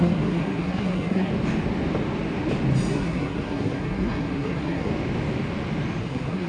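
Interior of an MTR K-Train metro car running on the rails: a steady low rumble of wheels and running gear, with a brief knock right at the start and another about two and a half seconds in.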